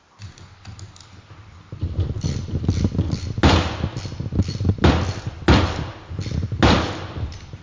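Socket ratchet and wrench working the axle bolt of a Scott 3200 tailwheel to take it apart: a run of ratcheting and metal tool rattle, with four sharp knocks in the second half.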